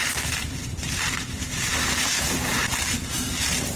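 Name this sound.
powder crushing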